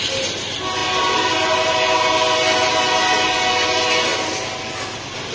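Freight train of grain hopper wagons rolling past with steady wheel-on-rail noise. A locomotive's multi-tone air horn sounds from about half a second in and holds for about three and a half seconds, then stops.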